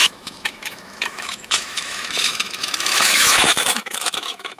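Small folding aluminium kick scooter rolling over rough asphalt, its hard wheels giving a gritty rolling noise with rattles and clicks. The noise swells to a loud clatter about three and a half seconds in as the scooter passes close, then fades.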